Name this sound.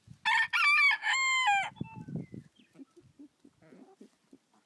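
rooster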